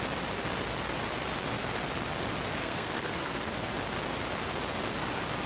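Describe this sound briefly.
A steady, even rushing hiss throughout, with a few faint clicks.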